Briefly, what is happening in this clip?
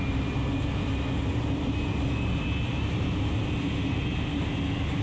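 Boeing 747-400 jet engine spooling up during start on pushback.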